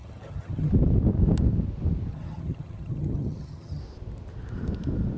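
Wind buffeting the camera's microphone: a low, gusty rumble that swells about a second in and then rises and falls unevenly.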